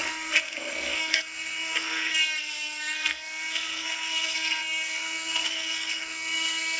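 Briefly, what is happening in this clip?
Harbor Freight Chicago oscillating multi-tool running with a steady high buzz, its vibrating scraper blade rasping old wax-moth-damaged comb off a wooden beehive frame.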